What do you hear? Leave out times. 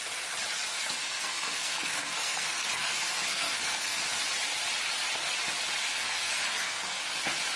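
Freshly washed salted fish frying in hot oil in a pan, giving a loud, steady sizzle as the water cooks off.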